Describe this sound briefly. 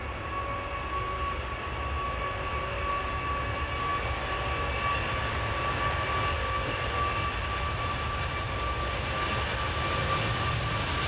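Airbus A380's four Rolls-Royce Trent 900 turbofans at takeoff power during a minimum-unstick-speed takeoff run. A steady fan whine sits over a rushing roar that builds slowly as the aircraft closes in.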